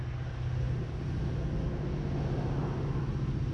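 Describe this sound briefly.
Electric mobility scooter driving along a concrete path: a steady low motor hum over the rumble of its wheels.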